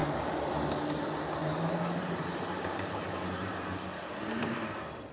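Model trains running on the track: a steady electric-motor hum with a rumble of wheels on rail, loudest at first as one train passes close by, then fading away near the end.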